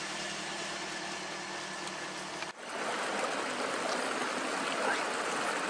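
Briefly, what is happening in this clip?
Car-park traffic.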